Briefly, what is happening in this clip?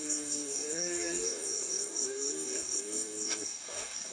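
Crickets chirping in a steady, high, evenly pulsed rhythm. A person's voice makes a few drawn-out, wavering sounds over it.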